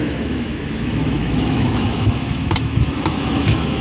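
A long knife chopping a king fish (seer fish) into steaks, with about four sharp knocks roughly half a second apart from about two seconds in, as the blade cuts through the backbone onto the hard cutting surface. A steady low background rumble runs underneath.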